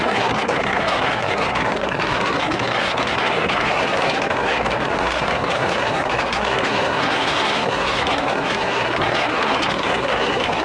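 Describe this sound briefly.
Wind rushing over the microphone of a camera on a road bike descending at speed: a steady, loud rush.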